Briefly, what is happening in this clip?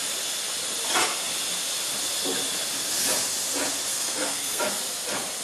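LNER D49 three-cylinder 4-4-0 steam locomotive Morayshire hissing steam loudly and steadily.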